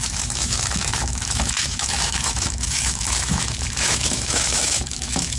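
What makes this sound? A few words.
plastic wrap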